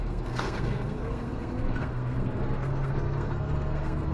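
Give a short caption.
City bus engine running as the bus drives slowly, heard from inside the cab. The engine note rises as it picks up speed, holds steady.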